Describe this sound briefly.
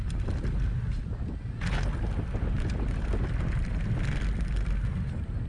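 Wind rushing over the microphone of a camera riding on a mountain bike going down a dirt trail, with knocks and rattles as the bike goes over bumps.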